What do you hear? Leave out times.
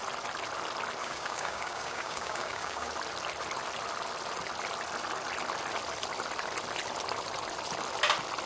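Potato curry gravy simmering and bubbling in a nonstick pan as raw duck eggs sit cooking in it, a steady bubbling hiss.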